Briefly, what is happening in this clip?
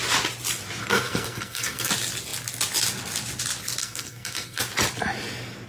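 Plastic crinkling and rustling as clear stamp sheets and their plastic sleeves are handled and a stamp is peeled off its carrier sheet, with a few light clicks.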